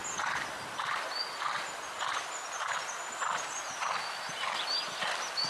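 Horse cantering on a sand arena: a steady stride beat a little under twice a second.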